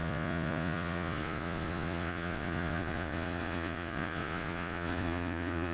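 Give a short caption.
Land Rover Discovery 2's engine working as the SUV crawls through a deep muddy rut.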